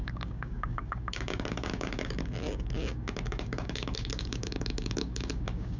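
Close-miked clicking and crackling from hands handling a plastic makeup tube, growing dense about one and a half seconds in, with sharp taps through it.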